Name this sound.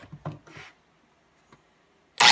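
biscuit joiner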